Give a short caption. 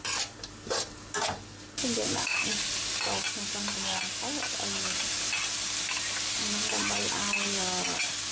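Food sizzling in a hot steel wok while a metal spatula stirs a fish mixture.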